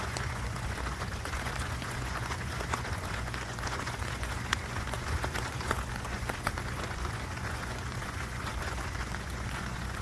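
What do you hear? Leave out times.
Steady rain falling on a wet street, a dense patter of drops over a low rumble.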